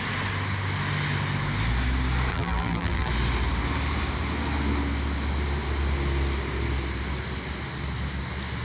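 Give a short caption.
A low engine drone over a steady high hiss.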